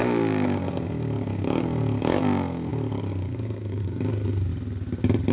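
Modified Honda underbone's single-cylinder four-stroke engine (56 bore, stroker crank, grind cam, 32 carb) running through a Noo Lamluka super-open exhaust. It is blipped on the throttle several times, the revs jumping up and then falling back toward idle after each blip.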